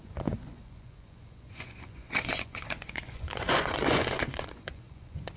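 Crinkling and rustling of gift wrap and tinsel being handled close to the microphone, in bursts around one and a half to two and a half seconds in and loudest about three and a half seconds in.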